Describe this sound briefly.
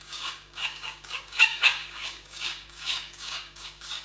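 Plastic spatula stirring and scraping a dry sugar-and-baking-soda powder in a porcelain bowl.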